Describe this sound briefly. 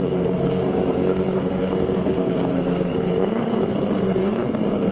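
The Ack Attack streamliner's twin turbocharged Suzuki Hayabusa engines running hard on a land speed record run, heard from the cockpit.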